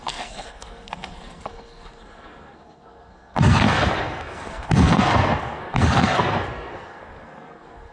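Three shotgun shots in quick succession about a second apart, starting about three and a half seconds in, each trailing off in a long echo.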